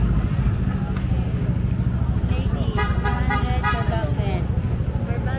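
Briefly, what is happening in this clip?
Street traffic: car and motorcycle engines running and passing close by, with a vehicle horn tooting.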